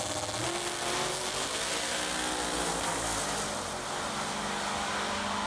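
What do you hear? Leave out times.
Drag race car engines at full throttle.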